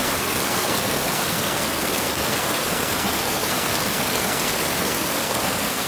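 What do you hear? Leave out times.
Whitewater rapids of the Cossatot River rushing over rock ledges: a steady, unbroken rush of water.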